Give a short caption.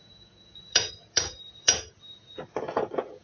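Hammer blows on a metal punch held against the jammed shaft fitting of a sewing machine head.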